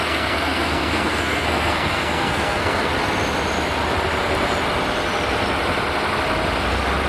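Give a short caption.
Scania P440 6x6 dump truck's diesel engine pulling a load of sand through mud, its note rising and falling with the throttle.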